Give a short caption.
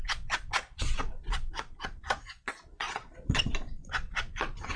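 Ink applicator dabbed quickly and repeatedly onto paper.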